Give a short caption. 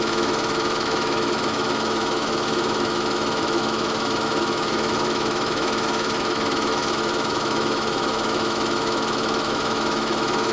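Steady mechanical whirring hum with a few constant tones, unchanging throughout; it is not the race cars, as the 8 mm film has no sound, and it is typical of a film projector running during the transfer.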